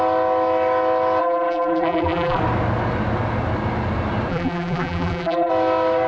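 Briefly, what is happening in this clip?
Canadian National diesel freight locomotive's multi-note air horn sounding a long blast, a short one and another long one, over the low rumble of the approaching locomotives' diesel engines.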